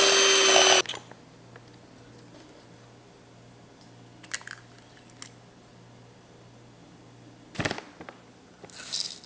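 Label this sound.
hand mixer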